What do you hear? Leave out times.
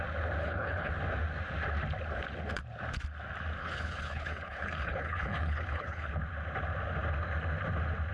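Heavy wind buffeting the microphone over the steady rush and hiss of water along a Laser dinghy's hull as it planes downwind through waves in 22–29 knot winds, with spray breaking beside the bow.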